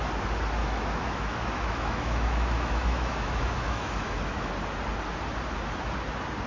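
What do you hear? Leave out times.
City street traffic noise: a steady hum of passing vehicles with low engine rumble that swells and fades, and a short hiss late on.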